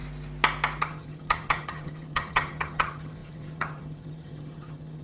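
Chalk writing on a blackboard: a quick run of short taps and scrapes for about four seconds, then it stops, over a faint steady low hum.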